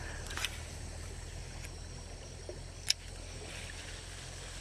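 Low, steady rush of a shallow stream's rapids, with a sharp click about three seconds in.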